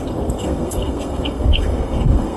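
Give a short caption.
Cats eating dry kibble from a bowl: irregular crunching and small clicks of chewing, over a steady low background hum.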